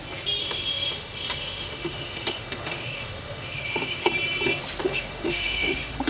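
Cover screws of a sheet-metal direct-on-line motor starter enclosure being undone: squeaky metal scraping and scattered clicks, with a run of knocks in the last couple of seconds as the cover is worked loose.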